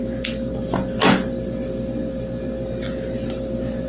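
Scissors cutting crochet yarn and being handled: a short sharp click about half a second in, then a louder knock a little after a second, over a faint steady hum.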